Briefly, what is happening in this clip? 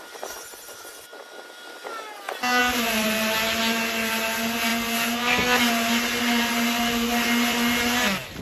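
A steel blade is ground on a bench grinder: a rough, uneven scraping over a thin steady whine.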